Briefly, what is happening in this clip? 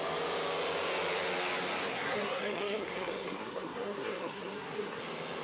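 Speedway motorcycles racing on a dirt oval, their single-cylinder engines rising and falling in pitch as the riders rev through the turns.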